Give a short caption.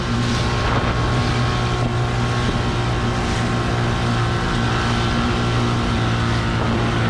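Yamaha outboard motor running steadily at speed, its pitch holding even, with water rushing and splashing along the inflatable dinghy's hull.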